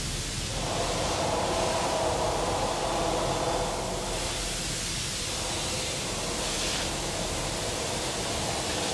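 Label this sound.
machine drone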